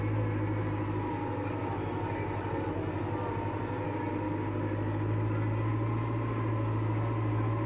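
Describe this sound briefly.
Armatrac 854 Lux tractor's diesel engine running steadily under load, pulling a trailed disc harrow across unploughed ground. A loud, steady deep drone.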